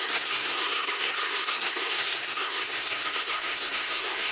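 Madas Model 20LZVG electromechanical calculator running an automatic division: its motor-driven mechanism clatters in a rapid, steady stream of clicks as it repeatedly subtracts the divisor in the register and steps the carriage along.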